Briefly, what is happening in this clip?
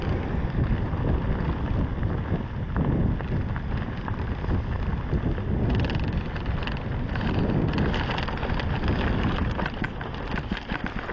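Mountain bike riding down a dirt trail: tyres rumbling over dirt and leaves with scattered rattles from the bike, under wind buffeting the microphone.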